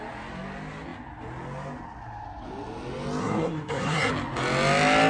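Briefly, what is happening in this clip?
Pickup truck doing a burnout and donuts: the engine revs up and down again and again as the rear tyres spin and squeal in smoke.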